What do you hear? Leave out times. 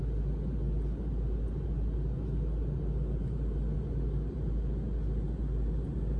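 Steady low rumble inside an airliner's passenger cabin in flight, the engines and airflow running evenly with a few constant low hums.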